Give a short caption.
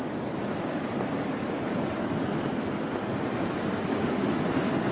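The Yarra River in flood.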